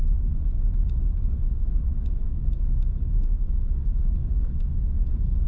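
Car driving on a gravel dirt road, heard from inside the cabin: a steady low rumble of tyres and engine, with a few scattered sharp ticks.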